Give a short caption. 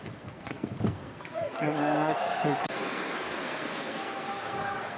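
Badminton arena sound during a doubles rally: sharp racket strikes on the shuttlecock amid crowd noise.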